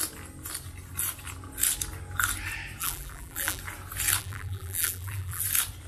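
Close-up chewing of raw leafy greens: crisp, wet crunches about twice a second as a mouthful of raw tespong leaves and stems is bitten and chewed. A steady low hum runs underneath.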